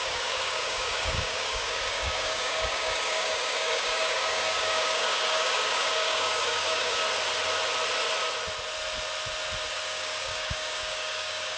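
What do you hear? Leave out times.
Four cooling fans on a water-cooling radiator running steadily: an even rush of air with a steady whine, from the outdoor heat exchanger that dumps the Peltier elements' heat from the water loop. A few short low thumps come and go.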